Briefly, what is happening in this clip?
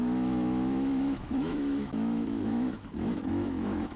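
Dirt bike engine revving up and backing off in repeated bursts as the throttle is opened and closed.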